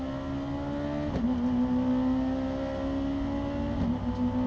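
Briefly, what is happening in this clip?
Honda S2000 race car's 2.0-litre four-cylinder engine heard from the cockpit, held at high revs on the throttle with quick gear changes.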